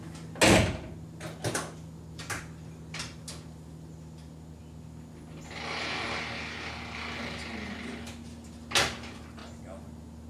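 A car door is shut about half a second in, followed by a few lighter clicks and knocks from inside the car. From about five and a half seconds in, a steady whirring hiss runs for about two and a half seconds, and a sharp knock comes near the end.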